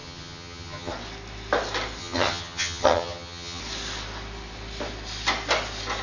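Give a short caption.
Wooden spatula stirring and scraping a thick mass of cooked semolina (rava kesari) around a nonstick pan.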